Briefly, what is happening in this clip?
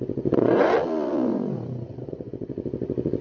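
Yamaha YZF-R3's 321 cc parallel-twin engine through a Lextek GP1 full exhaust system, idling and revved in about five throttle blips. Each blip rises and falls back to a steady idle, and the fourth is held longer with two peaks.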